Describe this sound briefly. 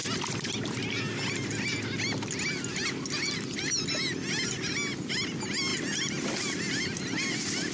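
Many birds calling, with short repeated calls overlapping in quick succession, over a steady low rumble.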